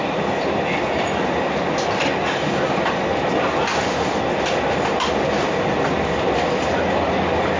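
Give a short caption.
Dm7 'Lättähattu' diesel railcar running, heard on board.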